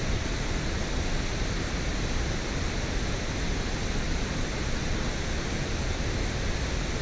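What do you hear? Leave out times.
Steady, loud rushing noise, heaviest in the low end, with no distinct events or tones.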